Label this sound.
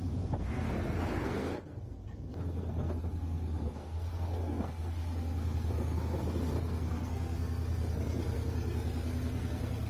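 truck engine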